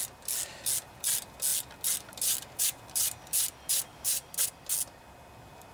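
Ratchet wrench clicking in a steady rhythm, about three clicks a second, as the mounting bolts of the old ignition coils are backed out; the clicking stops about four and a half seconds in.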